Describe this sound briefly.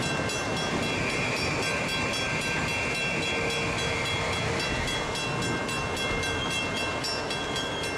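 Passenger train running past close by.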